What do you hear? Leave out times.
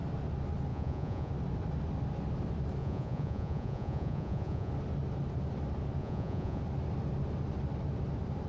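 Inside a moving Gillig Advantage hybrid transit bus.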